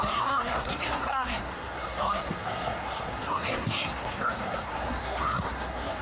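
High-pitched children's voices shouting and calling during a youth football game, with a few dull thuds of the ball being kicked.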